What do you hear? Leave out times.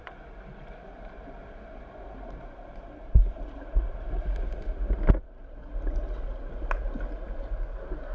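Muffled underwater pool ambience heard through a camera's waterproof housing: a steady hum with scattered faint clicks and water gurgles.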